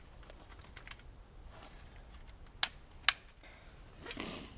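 Crosman Legacy 1000 multi-pump air rifle being handled and readied for a shot: light clicks, then two sharp metal clicks about half a second apart around three seconds in. Near the end comes a half-second rush of air as the forearm pump lever is stroked to charge the rifle.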